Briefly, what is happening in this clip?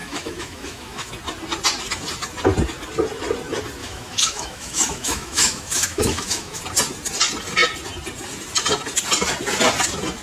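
Close-up crunching and chewing of raw red chillies: many crisp, irregular crunches and mouth sounds as the fresh pods are bitten and chewed, with an occasional low knock.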